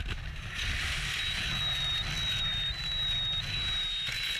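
Wind buffeting the camera microphone under an open parachute canopy: a steady low rumbling rush with hiss. A thin, steady high-pitched tone comes in about a second in and holds.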